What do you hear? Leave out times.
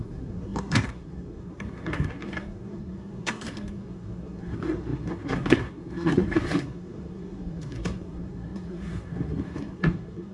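Crabs being layered into a pot of seasoned water, their shells clicking and clattering against each other and the pot in irregular sharp knocks. A low steady hum runs underneath.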